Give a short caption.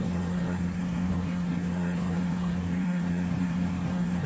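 Shrimp-pond aeration machinery: a motor running with a steady low hum.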